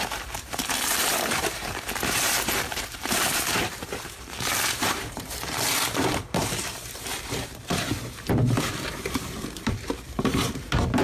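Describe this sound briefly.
Slime squeezed, pressed and kneaded by hand, with crackling, crunching squishes in quick succession.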